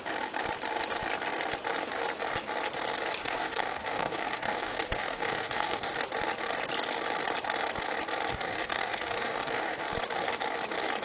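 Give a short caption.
Thin stream of tap water running from a kitchen faucet into a stainless steel sink, a steady splashing hiss, with small irregular clicks as a cat laps at the stream.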